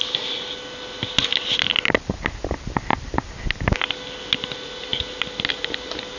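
Irregular light clicks and knocks, a cluster of them in the first half and a few more near the end, over a steady low hum.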